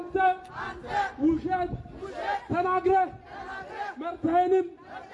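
Marching protest crowd chanting slogans in Amharic, led by a man shouting the lines through a hand-held microphone and loudspeaker. The chant comes as short, loud, repeated phrases.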